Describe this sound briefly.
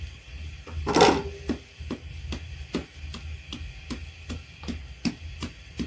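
Hands rubbing and patting soft naan dough in flour.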